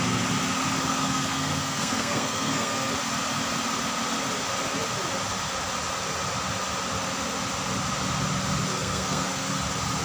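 A steady mechanical hum over a constant hiss, with a thin high tone held throughout; the lower hum thins out about halfway through.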